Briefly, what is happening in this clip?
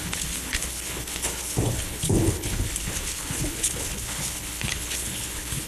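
Scattered footsteps, small knocks and rustling of people moving about in a church, at uneven intervals over a faint steady hiss.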